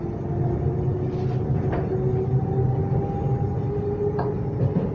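Z2N double-deck electric commuter train, motor car Z 20892, running its electric traction equipment: a whine of several steady tones, one rising slowly in pitch, over a low rumble, with a few sharp clicks.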